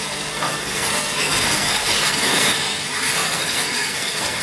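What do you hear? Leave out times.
Automatic thermocouple-tip and paper-tube assembly machine working. A run of clicks and knocks over a faint high steady whine.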